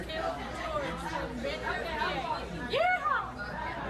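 A boy gives a single loud 'yee-haw' shout about three seconds in, a whoop that rises and falls in pitch, over the chatter of other people's voices.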